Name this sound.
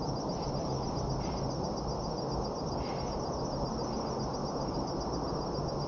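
insect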